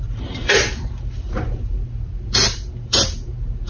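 Handling of used shop paper towels being discarded: a sharp click a little under a second in, then three short, hissy rustles of paper.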